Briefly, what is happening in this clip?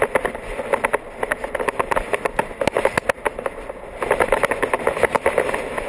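Wind rushing over a bike-mounted camera on a fast road-bike descent, with frequent irregular clicks and rattles from the road surface.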